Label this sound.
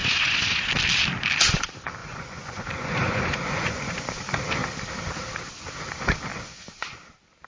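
wind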